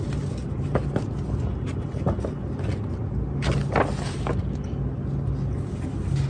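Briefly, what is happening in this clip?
Paper rustling and crinkling as a folded glossy poster is opened out by hand. The crinkles come in short irregular bursts.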